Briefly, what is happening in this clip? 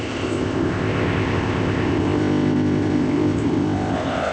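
A heavy diesel truck passes close.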